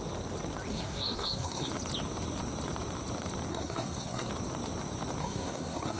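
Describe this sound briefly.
Carrion crows pecking and stepping on wet gravel, faint scattered taps and scuffs over a steady outdoor hiss.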